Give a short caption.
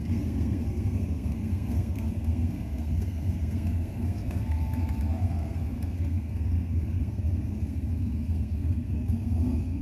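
410 sprint cars' V8 engines running at low revs, a loud, steady deep rumble.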